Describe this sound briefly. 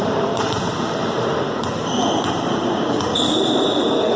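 Volleyball play in a reverberant gym hall: a handful of sharp ball strikes, short high squeaks, and players' voices.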